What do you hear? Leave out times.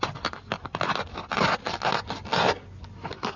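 Hard plastic toy fruit and vegetables handled on a table: scattered light plastic clicks and knocks, with several rasping rips as the Velcro-joined halves of a toy kiwi and pepper are pulled apart.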